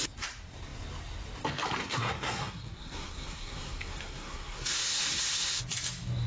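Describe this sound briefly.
Skincare products being dispensed.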